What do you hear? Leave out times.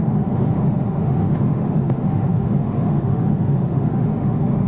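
Cabin noise of a Boeing 777-300ER in flight: a steady low roar of airflow and its GE90 engines, even throughout.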